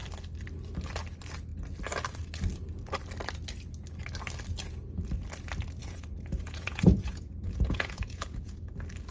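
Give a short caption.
Hands squeezing, folding and pulling apart sticky bread dough in a glass bowl to work in the yeast mixture: a continual irregular run of wet squelching and tearing sounds. A few sharp knocks stand out.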